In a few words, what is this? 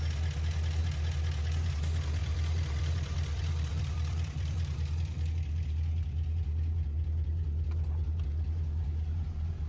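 truck engine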